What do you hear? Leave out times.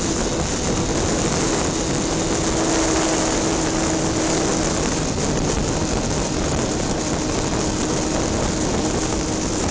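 Onboard sound of a radio-controlled airplane in flight: heavy wind rush over the microphone, with the steady drone of its motor and propeller, whose pitch eases slightly lower over the stretch.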